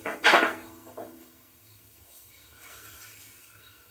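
A short clunk from steel hitch parts being handled about half a second in, with a couple of fainter knocks over the next second, then near silence.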